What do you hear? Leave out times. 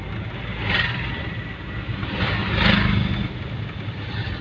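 Vehicle's engine and road noise heard from inside the cabin while driving: a steady low rumble, broken by a few short, sharp knocks.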